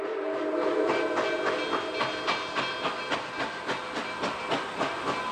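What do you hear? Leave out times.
Nickel Plate Road 2-8-4 Berkshire steam locomotive No. 765 sounding its whistle, several tones at once, in two long blasts.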